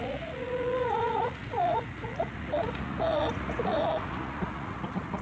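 Brahma chickens giving a run of short, wavering, whining calls for a few seconds, over a low background hum.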